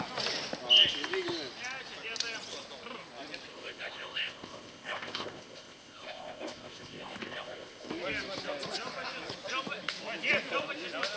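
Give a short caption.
Players' voices calling out and talking during a streetball game, with a basketball bouncing on the rubberised court now and then.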